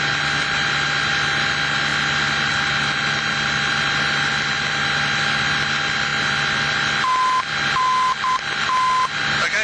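Steady drone of a Piper Warrior's engine in the cabin. Near the end, the Trent VOR's Morse ident comes in as a steady tone keyed dash, dash-dot, dash: T-N-T, which confirms that the nav radio is tuned to the right station.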